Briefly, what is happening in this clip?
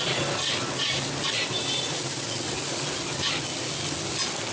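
Egg fried rice sizzling in a large steel wok while a long metal spatula scrapes and clanks against the wok in quick runs of strokes, over a steady hiss.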